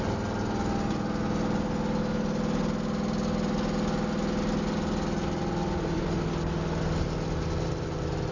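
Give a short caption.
Engine and road noise inside an old school bus cruising at highway speed: a loud, steady drone whose engine tones drift slowly up and down in pitch.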